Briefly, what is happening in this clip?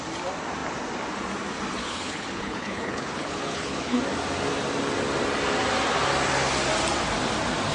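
A motor vehicle's engine running in the street, growing steadily louder as it approaches.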